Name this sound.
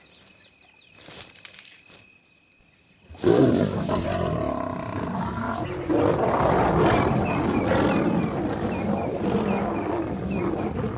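lion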